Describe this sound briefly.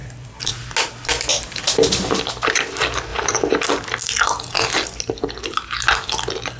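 Close-miked chewing of soft, sticky glutinous rice cake: irregular wet smacks and mouth clicks.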